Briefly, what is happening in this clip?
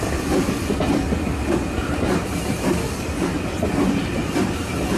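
LNER K1 class 2-6-0 steam locomotive 62005 working hard up a 1 in 50 gradient, heard from a carriage window behind it. Its exhaust beats sound over the clickety-clack of the carriage wheels on the rail joints.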